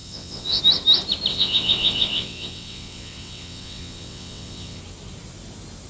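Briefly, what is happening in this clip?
A songbird singing.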